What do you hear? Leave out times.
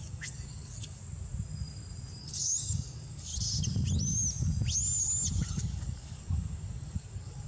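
Young long-tailed macaques squealing during a scuffle.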